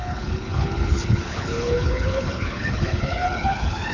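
Type 72 electric multiple unit pulling slowly into a station: a whine of several tones gliding upward over the low rumble of the wheels on the rails, with a low thump a little over a second in.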